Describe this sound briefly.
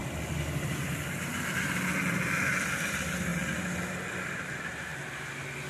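Model trains running on a layout.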